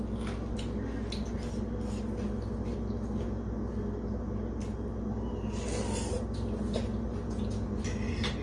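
A person eating noodle soup: short clinks and scrapes of a fork and spoon in a ceramic bowl, mixed with slurping and chewing, the longest sound about six seconds in. A steady low hum runs underneath.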